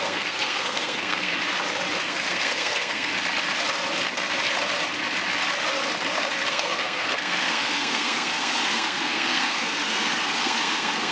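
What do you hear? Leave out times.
Electric cement mixer turning a perforated stainless-steel washing-machine drum used as a sieve, with construction ballast tumbling and rattling inside as the sand is sifted out through the holes.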